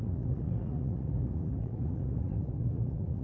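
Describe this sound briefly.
Airbus A321's jet engines at takeoff power, heard inside the passenger cabin as a loud, steady low rumble.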